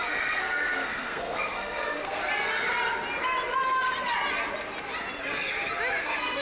Porte Saint-Denis, Paris, France - Children in a playground
In the Jardin Saint-Lazare school, young children are playing in a large playground during the lunchtime.
2 May 2017, 13:15